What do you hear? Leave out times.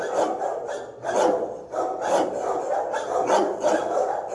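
Shelter dog in a kennel barking hard and nonstop, a rapid, unbroken string of harsh barks. It is tense, defensive barking at a person entering the kennel room: the dog is guarding his space, the excessive kennel barking of a fearful, frustrated dog.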